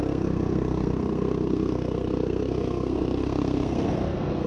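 Predator 212cc single-cylinder four-stroke engine of a DoodleBug DB30 mini bike, Stage 1 kit with the governor removed, running steadily at high revs as the bike is ridden hard over rough ground.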